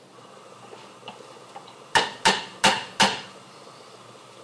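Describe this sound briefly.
Metal spoon stirring and scraping biryani rice in an aluminium pan.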